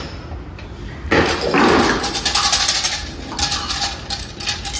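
Plastic toys clattering and knocking against each other and a clear plastic storage box as a small child rummages through it. There is a loud clatter a little over a second in, then a run of smaller knocks.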